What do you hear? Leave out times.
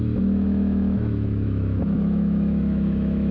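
Polaris Sportsman XP 1000 ATV's parallel-twin engine revving hard under full-throttle acceleration in low range. The CVT holds the engine at high, fairly steady revs, a little over 7,000 rpm.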